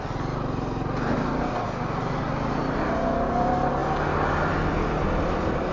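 Yamaha R15 V4's 155 cc single-cylinder engine pulling away from a standstill and accelerating, its pitch rising partway through.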